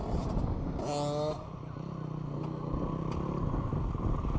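Dirt bike engine running steadily close by, growing louder toward the end, with a brief shout about a second in.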